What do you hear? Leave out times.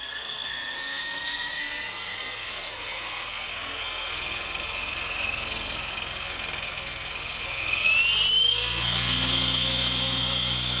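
Electric RC helicopter spooling up.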